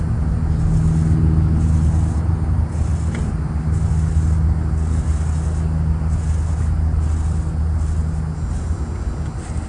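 2005 Trane Odyssey 15-ton heat pump outdoor unit running in heat mode: a steady low hum from the compressor, with the rush of its fans.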